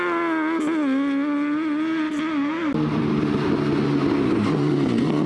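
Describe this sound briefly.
Fiat 126p powered by a Honda CBR900RR motorcycle inline-four engine running at high revs, its note rising and falling with the throttle.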